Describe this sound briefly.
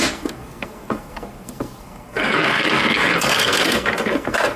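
Small plastic toys being handled on a tabletop: a toy bus rolled and set down, and the toy garage's plastic roll-up doors clicking and rattling.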